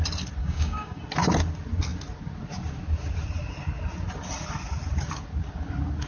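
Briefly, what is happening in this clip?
Small clicks and rustles of beads and thin wire being handled and twisted on a table.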